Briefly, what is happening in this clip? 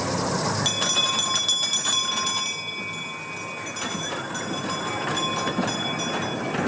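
A small ride-on miniature train rolling past on its track with a low rumble.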